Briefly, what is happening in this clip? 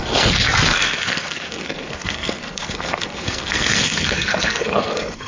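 Boots splashing and sloshing through a shallow, waterlogged marshy spot.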